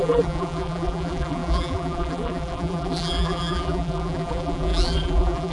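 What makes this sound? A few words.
kitten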